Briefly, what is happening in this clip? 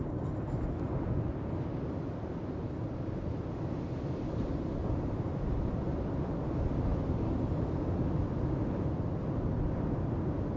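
Atlantic surf breaking on a sandy beach: a steady, deep wash of waves that swells and eases a little as each set comes in.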